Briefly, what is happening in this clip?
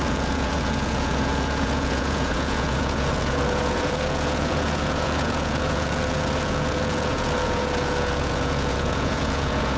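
Hirth 3202 two-stroke twin of an ultralight running steadily in flight, with its pusher propeller and wind rush in the open cockpit. It keeps running after a partial ignition failure, caused by a broken spade terminal on one ignition coil's wire.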